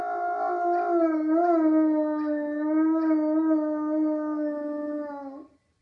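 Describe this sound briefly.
Irish wolfhound howling while lying down: three long, drawn-out howls with short breaks for breath. The first sinks slowly in pitch, and the last wavers up and down.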